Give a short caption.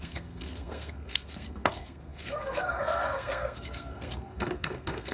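Stone pestle (ulekan) pounding and grinding chilies, shallots, garlic, salt and sugar in a stone mortar (cobek).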